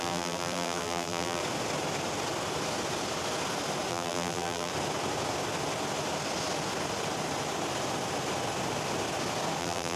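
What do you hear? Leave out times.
Weichai marine diesel main engine being stopped with the stop button, its speed falling from about 400 rpm toward a standstill. The engine-room noise stays steady and loud throughout.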